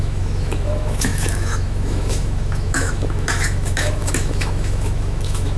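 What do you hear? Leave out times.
Fork and spoon clinking and scraping against a plate as noodles are twirled and lifted, with close-up chewing and mouth sounds in between. A steady low hum runs underneath.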